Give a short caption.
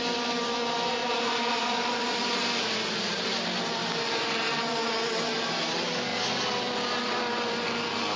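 IAME X30 125 cc two-stroke kart engines racing.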